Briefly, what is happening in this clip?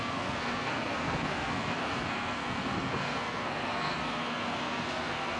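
Steady city traffic din rising from the streets below.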